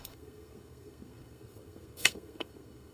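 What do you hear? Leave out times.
A pot of boiling water with cabbage leaves in it bubbles steadily under a faint hum, with a few sharp clinks as the leaves are lifted out with a wire skimmer.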